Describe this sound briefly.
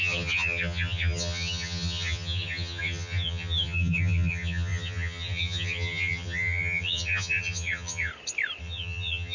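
Songbirds chirping and calling in many short, quick, repeated notes.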